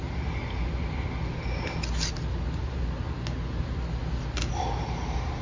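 Baseball trading cards being flipped through by hand: a few faint, sharp clicks of card edges snapping past one another, spaced irregularly over a steady low hum.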